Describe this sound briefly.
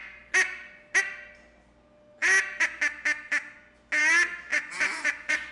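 Hand-blown duck calls sounding short, clipped quacks.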